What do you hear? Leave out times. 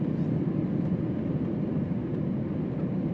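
Airbus A321 cabin noise while taxiing: a steady rumble and hum from the engines and wheels, with scattered light clicks and rattles. The level holds even, with no takeoff run up.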